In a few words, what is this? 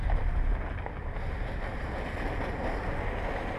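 chainsaw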